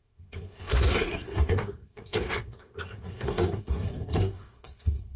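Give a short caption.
Wooden knocks and clunks of an 8-shaft loom being worked, the beater pulled against the woven cloth. A string of sharp knocks.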